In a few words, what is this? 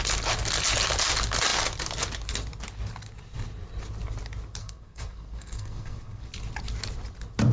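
card pack wrapper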